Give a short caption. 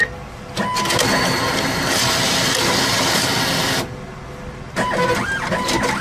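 An ATM's cash dispenser counting out banknotes: a mechanical whirring and rattling with fast clicks and a steady whine.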